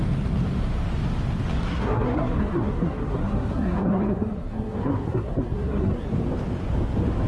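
Squall on a catamaran at anchor: strong wind buffeting the boat and the microphone, with rain, as a continuous rumbling noise. It surges hardest from about one and a half to four and a half seconds in.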